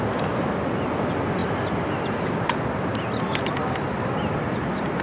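Open-air field hockey match sound: a steady rush of wind on the microphone, with one sharp crack of a hockey stick striking the ball about two and a half seconds in.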